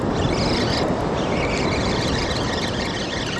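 Steady wash of surf and wind, with a Piscifun Carbon X II spinning reel being cranked as a hooked fish is reeled in.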